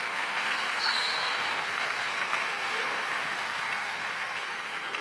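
A large congregation applauding, a steady dense clapping that slowly fades toward the end.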